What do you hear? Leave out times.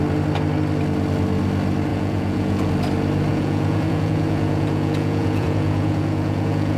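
Zamboni ice resurfacer's engine running steadily as the machine drives, heard close up from on top of the machine as an unbroken, even hum with strong low tones.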